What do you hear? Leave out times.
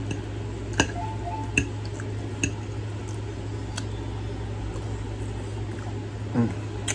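Close-up eating sounds: wet chewing and mouth noises, with a few sharp clicks of a fork against a plate, over a steady low hum.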